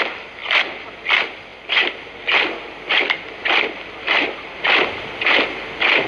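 A marching troop's feet striking the ground in unison, in an even rhythm of a little under two steps a second.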